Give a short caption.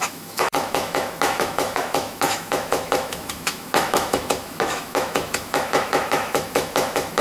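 Chinese cleaver chopping garlic and ginger on a plastic cutting board.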